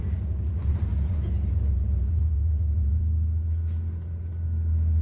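Cabin sound of a New Flyer XDE40 diesel-electric hybrid bus under way, with its Cummins ISL9 diesel and Allison EP40 hybrid drive giving a steady low drone over road noise. A faint steady high whine comes in about halfway through.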